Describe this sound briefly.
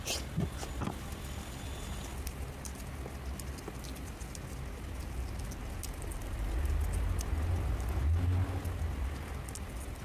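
Succulent plants being cut with a knife and handled.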